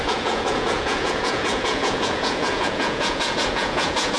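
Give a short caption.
Narrow-gauge steam train running, with a fast, even rhythmic beat over a steady hiss.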